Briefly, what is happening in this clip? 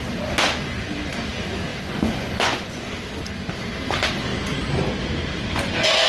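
Linoleum cutting machine running with a steady mechanical noise as the sheet feeds through its cutter heads.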